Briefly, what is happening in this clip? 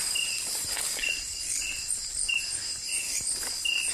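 Night chorus of crickets and other insects.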